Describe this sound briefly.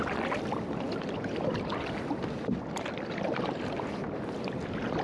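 Double-bladed kayak paddle strokes splashing and dripping water in an uneven rhythm.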